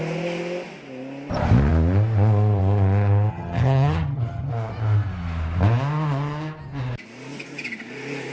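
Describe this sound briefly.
Rally car engines revving hard, the pitch climbing and dropping again and again through the gear changes as one car after another accelerates past.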